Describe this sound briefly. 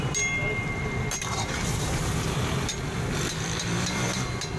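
Metal spatula knocking and scraping against an iron karahi while stirring a simmering mutton curry: repeated sharp metallic clanks, some ringing briefly, over a steady low hum.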